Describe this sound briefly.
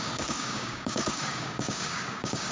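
Rifle fire from soldiers in a forest, heard through the audio of a played-back combat video.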